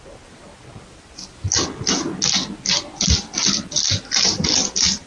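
Paintbrush dabbing thick acrylic paint onto bubble wrap. About ten short brushing strokes at roughly three a second start about one and a half seconds in.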